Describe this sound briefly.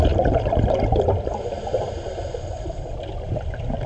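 Scuba divers' regulator breathing and exhaled bubbles heard underwater.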